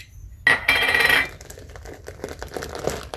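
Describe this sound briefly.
A Funko Soda collectible can being opened and unpacked by hand.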